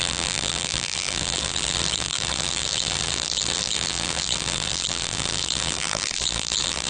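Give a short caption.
Japanese Spitz chewing a huhu beetle: scattered small crunches and clicks over a steady low hum.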